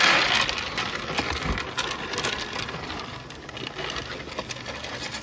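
Alfalfa pellets poured from a plastic tray into a wooden feed trough: a loud rattling rush that fades over about a second, then scattered clicking as sheep push their noses through the pellets.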